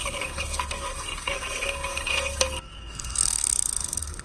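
Pioneer Sanguine 900 baitcasting reel's mechanism running: a steady whine with light clicks, which changes about three seconds in to a higher, finer rapid ticking buzz that stops shortly before the end.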